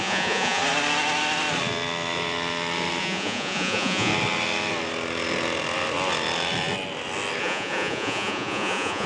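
Buzzing small engines of a mini pit bike and mini quads running and revving, their pitch dipping and climbing several times.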